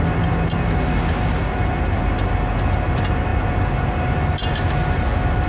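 A few light metallic clicks and ticks as 7/16-14 steel bolts are dropped by hand into the bolt holes of a shaft-mount rocker stand on a cylinder head. There is a single click about a second in and a quick pair near the end, over a steady faint hum.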